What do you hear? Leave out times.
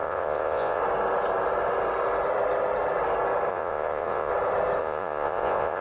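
Steady whine of a scale RC hydraulic excavator's hydraulic pump running, unchanging in pitch, with faint scattered ticks on top.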